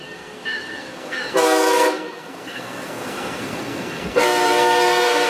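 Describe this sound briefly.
Amtrak Acela Express trainset sounding its multi-note horn: a long blast, a short one and another long one. The steady rolling noise of the train running through the station at speed follows.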